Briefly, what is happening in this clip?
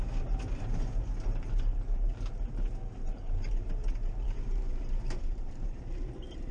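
Massey Ferguson 5440 tractor's diesel engine running steadily as it drives, heard from inside the cab, with a few sharp ticks from the cab.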